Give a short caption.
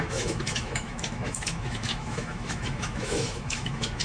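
Eating sounds: lettuce wraps being bitten and chewed, a run of irregular crisp crunches and wet mouth clicks.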